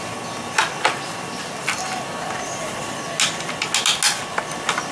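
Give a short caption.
Irregular plastic clicks and knocks from a car's power-folding side-mirror housing being handled and taken apart by hand.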